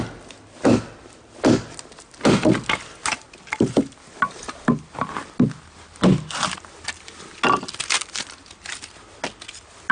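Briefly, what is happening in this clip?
Hatchet chopping and splitting firewood logs.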